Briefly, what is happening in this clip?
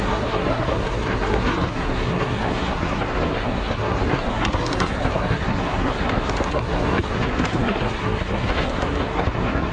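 Peugeot Speedfight 4 125 scooter's single-cylinder four-stroke engine running at cruising speed under heavy wind rush on the microphone.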